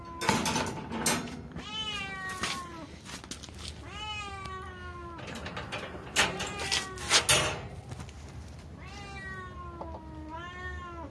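A domestic cat meowing repeatedly: about four drawn-out meows, the last one the longest. Between them come sharp clicks and rattles from the latch of a wire pet pen being worked, loudest about halfway through.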